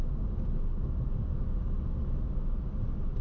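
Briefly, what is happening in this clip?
A small, loud sports car driving, its engine and road noise making a steady low rumble.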